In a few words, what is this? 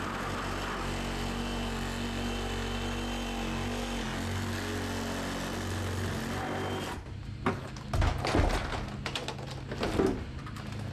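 reciprocating saw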